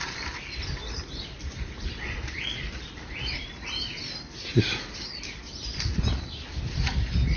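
Small finches giving a run of short chirping calls around the middle, with wing flutter and rustling toward the end as a hand-held Eurasian siskin is let go.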